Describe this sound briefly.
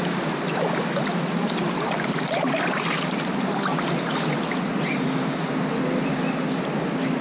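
Kayak on the river: small water splashes and drips from the paddle and water lapping at the hull, with a few light knocks.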